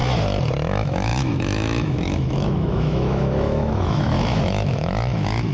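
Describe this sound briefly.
Off-road vehicle engines running under load while riding, the revs rising and falling again and again.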